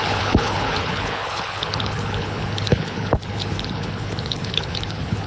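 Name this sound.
rain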